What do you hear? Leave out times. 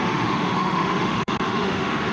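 Farm tractor diesel engines running steadily as they pull a trolley heavily loaded with sugar cane.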